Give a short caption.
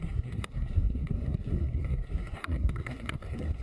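Wind rumbling on a helmet-mounted microphone during a fast mountain-bike descent on a dirt trail.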